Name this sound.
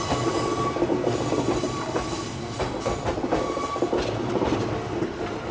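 train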